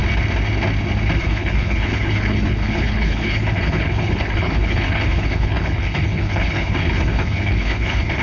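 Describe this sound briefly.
Dirt-track race car's engine running hard under racing load, heard from inside the cockpit.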